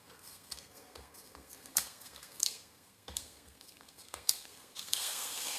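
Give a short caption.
Hands pressing and patting a ball of cashew dough flat on butter paper over a plastic board: scattered light taps and clicks.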